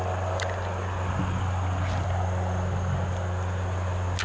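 Steady low mechanical drone from an unseen motor, with two short sharp clicks, one about half a second in and one near the end.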